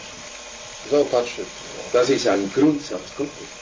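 A man's voice speaking a few words in two short bursts, with pauses of low steady background noise between them.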